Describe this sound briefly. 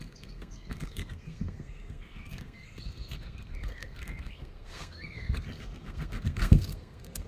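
A knife cutting mackerel on a wooden cutting board, with scraping and a few sharp knocks on the board.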